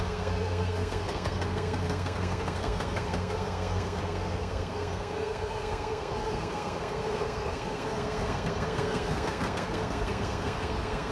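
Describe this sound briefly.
Empty coal cars of a freight train rolling past at close range: a continuous steady rumble and hum of steel wheels on rail.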